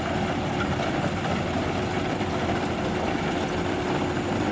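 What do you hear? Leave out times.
Maxxi Bimo Xtreme crawler combine harvester running steadily as it cuts and threshes ripe rice: a constant engine-and-machinery drone.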